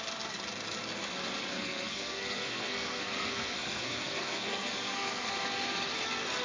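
Lionel tinplate electric toy train running on three-rail track: a steady whirring of its electric motor and wheels on the tin rails.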